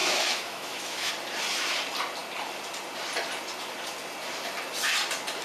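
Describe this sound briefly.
A dog's tube toy clattering, knocking and rolling on a lino floor as a German shepherd noses and paws it about, in bursts of rattling knocks with quieter stretches between.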